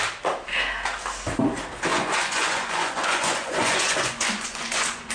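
Plastic snack bags crinkling and rustling as they are rummaged out of a box, a string of short irregular crackles.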